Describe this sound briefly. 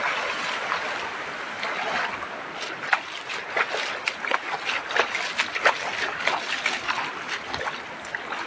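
Muddy rainwater runoff rushing in a steady stream across a crop field after heavy rain.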